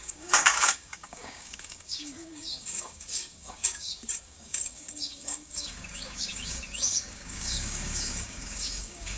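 Small birds chirping over and over, in quick, high, falling notes. A short, loud rustle comes about half a second in, and a low rumble starts about two-thirds of the way through.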